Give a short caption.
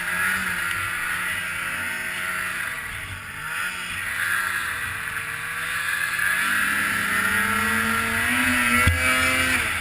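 Snowmobile engine revving up and down over and over under load in deep powder, over a steady hiss.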